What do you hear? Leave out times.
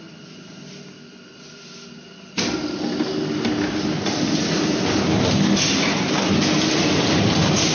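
Heidelberg Cylinder SBG die-cutting press starting up.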